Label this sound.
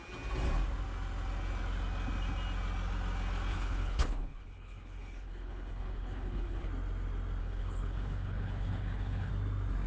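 tractor engine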